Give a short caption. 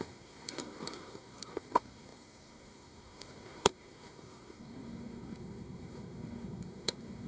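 Pressure flaking a small flint drill bit: sharp clicks as tiny flakes snap off the stone under a hand-held flaker.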